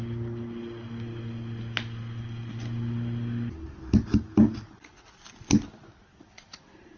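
Three sharp clicks of a carving blade cutting into a small wooden figure, coming about four to five and a half seconds in. Before them a steady low hum runs and stops abruptly.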